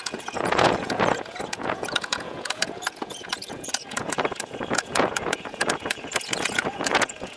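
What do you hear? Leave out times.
Hand stapler driving staples through shower-curtain fabric into wooden garage doors: a run of sharp clacks at uneven intervals.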